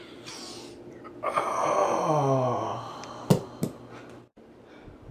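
A man's long groan, sliding down in pitch for over a second: an acted dying groan. It is followed by two sharp clicks.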